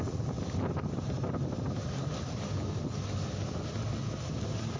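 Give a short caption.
Wind buffeting a microphone held out of the window of a moving bus, over the steady rumble of the bus's engine and tyres on the road.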